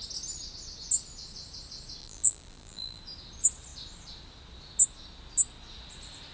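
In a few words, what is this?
songbird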